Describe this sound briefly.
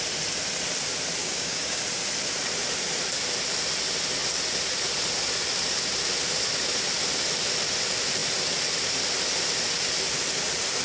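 Heavy rain falling steadily, an even hiss that holds level throughout.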